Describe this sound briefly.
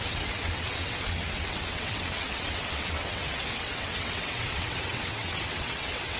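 Heavy rain falling steadily, an even hiss of drops on the surfaces around.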